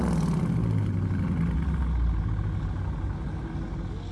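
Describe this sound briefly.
Dodge Challenger 392's 6.4-litre HEMI V8, exhaust with its mid-mufflers deleted, idling.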